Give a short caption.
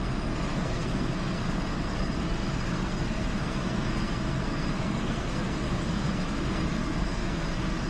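Helicopter in flight: a steady, loud drone of rotor and engine noise with a thin, high, steady whine running through it.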